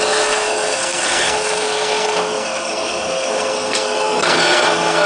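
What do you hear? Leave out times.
Bandsaw running steadily and cutting a curve through a wide panel of glued-up wooden boards: a continuous motor hum under the hiss of the blade in the wood.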